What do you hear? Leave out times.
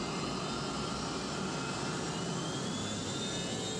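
The McDonnell Douglas MD-82's twin rear-mounted Pratt & Whitney JT8D turbofans, heard from inside the cabin, spooling up for takeoff.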